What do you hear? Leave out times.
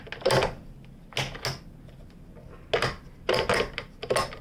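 Clusters of sharp clicks from the dials and controls of a New Home Janome 641 sewing machine being turned by hand, with its motor not running.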